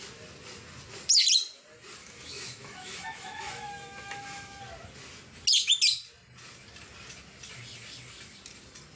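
Female blue-mutation masked lovebird giving shrill, harsh calls in two bursts: a short one about one and a half seconds in and a quick run of three about five and a half seconds in. A fainter drawn-out whistle sounds between them.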